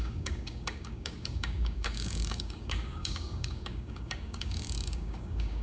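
Socket ratchet clicking in short, uneven runs as it turns a rocker-arm adjusting nut on a small-block Chevy 350, taking the intake valve toward zero lash.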